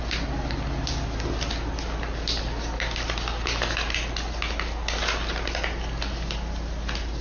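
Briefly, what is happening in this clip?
Origami paper being folded and creased by hand: scattered light crinkles, clicks and fingertip taps on the paper, over a steady low hum.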